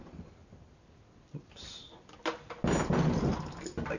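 Handling noise from assembling a brush cutter on a wooden workbench: a short scrape about two seconds in, then a clunk and rattle near the end as the shaft and plastic loop handle are moved.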